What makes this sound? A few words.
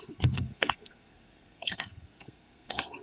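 computer mouse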